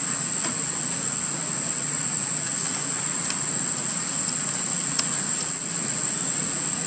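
Steady forest background noise: a constant high-pitched insect drone over a low hum, with a few faint ticks.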